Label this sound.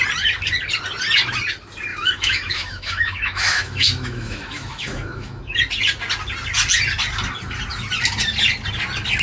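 parakeet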